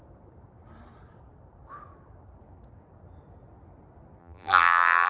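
A person's short, loud wordless yell about four and a half seconds in, lasting under a second and cutting off sharply, over a low steady outdoor hiss.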